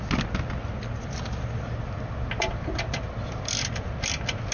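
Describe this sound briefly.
Socket wrench with an extension loosening the oil drain plug of a Briggs & Stratton lawn mower engine: a string of short metal clicks and scrapes.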